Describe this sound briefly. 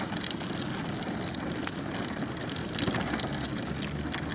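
Handling noise from a phone carried on a walk: a steady rush with frequent clicks and rubbing on the microphone.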